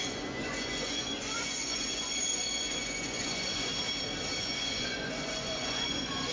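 A passenger train, a Percy-themed locomotive hauling a coach, rolls slowly past with its wheels squealing on the rails: a steady high-pitched ringing over a continuous rumble. The sound changes abruptly near the end.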